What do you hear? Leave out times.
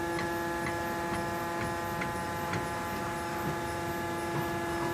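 Printing press impression cylinder turning under power: a steady machine hum made of several held tones.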